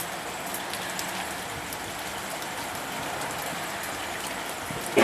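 Rain falling steadily on wet pavement, an even hiss with single drops ticking close by. A brief, louder sound cuts in near the end.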